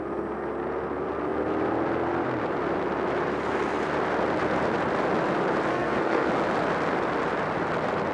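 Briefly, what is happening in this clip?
Onboard sound of a motorcycle ridden at speed: heavy wind rush over the camera mic with the engine running underneath.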